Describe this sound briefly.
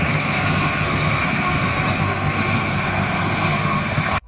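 Claas Tucano 440 combine harvester running steadily while harvesting maize: a constant drone of engine and threshing machinery.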